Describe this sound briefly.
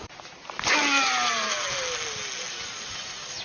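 Fishing reel spool whirring as line pays out on a cast.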